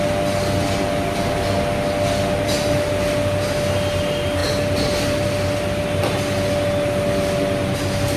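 Steady indoor machine hum with a constant mid-pitched tone, and a few faint clicks.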